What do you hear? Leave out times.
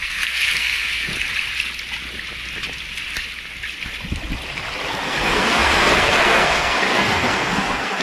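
Small Mediterranean waves washing in over a pebble beach and among the shore rocks.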